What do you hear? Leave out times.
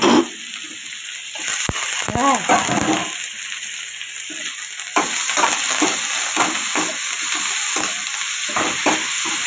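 Pounded garlic and bird's-eye chilies frying in hot oil in a wok, stirred with a spatula in short scraping strokes.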